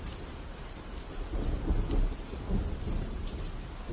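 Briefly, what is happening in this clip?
Low rolling rumble of thunder.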